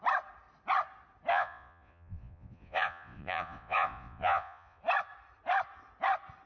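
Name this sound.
dog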